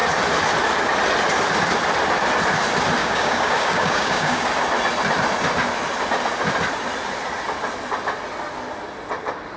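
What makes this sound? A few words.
train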